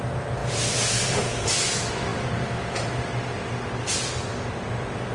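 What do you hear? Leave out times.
Steady low mechanical hum of shop ambience.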